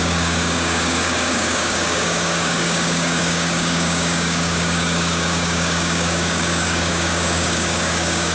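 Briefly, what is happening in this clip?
Seaplane's propeller engines running in cruise, heard from inside the cabin.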